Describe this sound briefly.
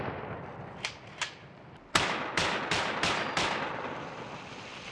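About two dozen rifle and shotgun shots from a 7.62x39mm SKS and a 12-gauge Remington 870 pump shotgun, fired at an uneven pace, each shot trailing off in a long echo.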